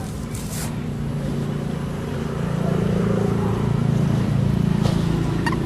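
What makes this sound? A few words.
engine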